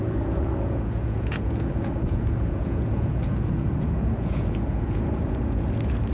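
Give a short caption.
Steady low outdoor rumble of distant road traffic.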